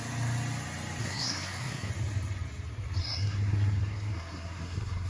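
A motorcycle's engine running as it rides away down the street, heard as a steady low rumble. Two short bird chirps come through over it.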